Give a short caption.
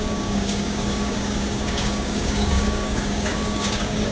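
Dumpster-compacting truck running, its engine and hydraulics driving a boom arm that presses down into a roll-off dumpster, with a steady drone and a warning beep repeating throughout.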